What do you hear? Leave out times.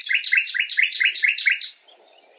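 Common nightingale singing: separate phrases broken by short pauses, mixing soft quiet notes with loud, fast runs of repeated notes that swell in volume.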